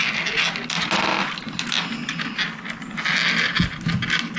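Candy-coated chocolate buttons (Smarties) being sorted by hand, clicking and sliding against each other and on a paper-covered tabletop in light, irregular taps and scrapes.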